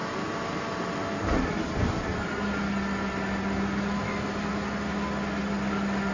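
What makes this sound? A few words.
garbage truck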